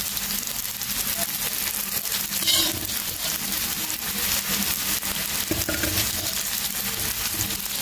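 Frog pieces sizzling steadily as they fry in hot oil and red curry paste in a metal wok, with occasional scrapes and clicks of a metal spatula.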